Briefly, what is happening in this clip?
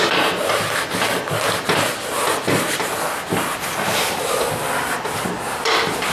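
Sheet of vinyl wrap film being handled, laid over a panel and smoothed down by hand.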